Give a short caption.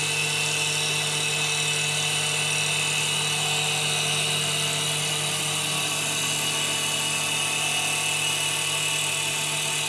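CNC wood lathe running its automatic turning cycle: a steady motor hum.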